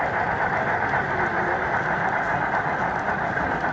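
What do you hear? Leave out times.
Steady background hubbub of a crowded exhibition hall, an even din of many voices and machinery with no single sound standing out.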